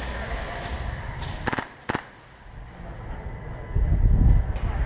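Airsoft gunfire: a quick burst of sharp cracks a little under two seconds in, then a single crack, over steady background noise of the indoor arena. Near the end there is a loud low rumbling thud.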